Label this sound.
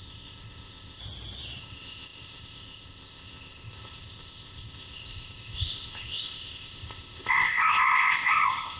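junglefowl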